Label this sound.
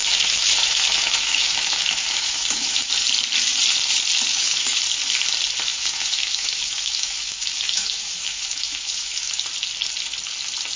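frying onions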